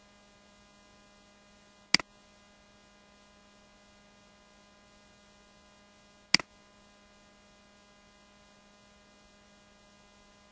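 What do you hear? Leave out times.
Computer mouse clicking.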